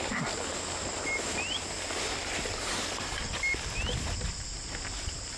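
Crickets and other field insects trilling steadily in tall grass, with a two-part chirp that repeats about every two seconds: a short flat note, then a quick rising whistle. Soft rustling footsteps through the tall cover.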